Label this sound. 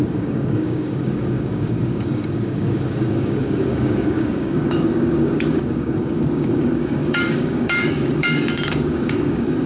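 hammer on anvil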